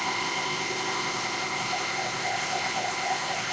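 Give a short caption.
Sherline CNC mill cutting a 1-inch Delrin bar in simultaneous fourth-axis machining: a steady spindle-motor whine with the stepper motors whining in several tones that slowly rise and fall in pitch as the rotary axis and slides move together.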